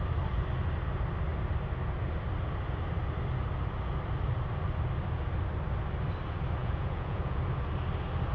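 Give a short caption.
Asphalt cold-milling machine and the tipper truck it loads running steadily, a heavy diesel-and-cutting-drum noise that is strongest low down, as the mill grinds up old runway asphalt.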